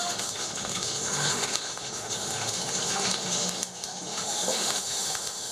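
Hot oil sizzling in a steel kadai with mustard seeds and asafoetida just added for a tempering (tadka), a steady hiss with many small crackles from the seeds.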